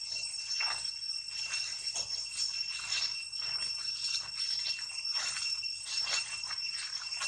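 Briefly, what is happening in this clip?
A steady high-pitched insect drone, held on two unbroken tones, with many short, sharp sounds scattered over it.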